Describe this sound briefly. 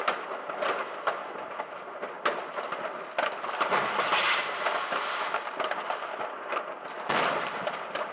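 Many fireworks going off at once: a dense, continuous crackling and popping with frequent sharper bangs.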